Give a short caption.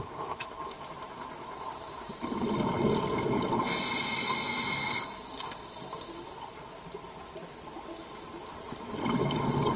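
Scuba diver breathing through a regulator.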